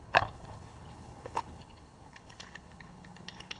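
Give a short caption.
A sharp knock.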